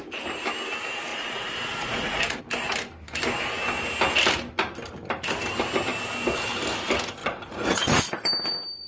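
Impact wrench running in three bursts with a motor whine, backing the nut off the long bolt of a homemade bushing press. A sharp knock about seven and a half seconds in.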